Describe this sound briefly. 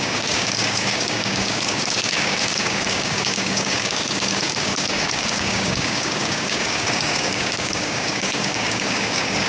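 Steady rain falling on paving and standing water, with many sharp drop ticks through it, over a low steady hum.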